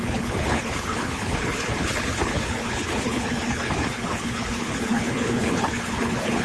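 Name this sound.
vehicle engine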